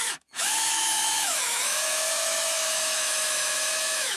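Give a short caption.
Cordless drill spinning a parking-sensor hole cutter through a car bumper.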